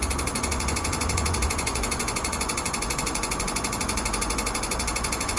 Brugge, België - Red light signal
During an heavy traffic at the Katelijnepoort, a red light signal sounds the traffic for blind people. The swing bridge sounds its alarm because a barge is approaching.